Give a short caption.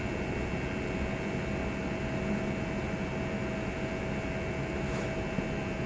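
TIG welding arc on thin-walled stainless steel sanitary pipe, a steady hiss with a constant hum.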